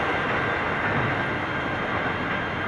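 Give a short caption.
Container wagons of a long freight train rolling past at speed, their wheels clicking over rail joints, with a thin high wheel squeal.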